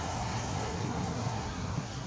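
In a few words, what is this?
background noise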